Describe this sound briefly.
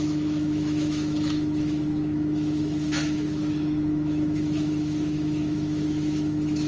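A steady low electrical hum from a kitchen appliance or fan motor, with a few light knocks of metal cookware being handled.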